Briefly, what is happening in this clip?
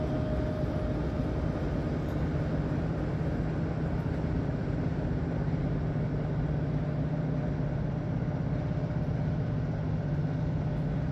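Electric multiple unit rolling past on the rails and pulling away, its running noise slowly fading.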